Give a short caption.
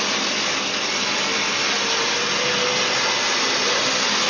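TT-scale model trains running on the layout: a steady rolling hiss of wheels on track with a faint wavering motor whine.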